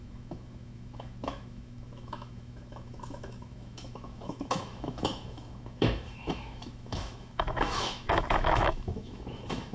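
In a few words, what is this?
hand tools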